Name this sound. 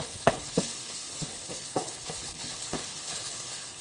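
frying pan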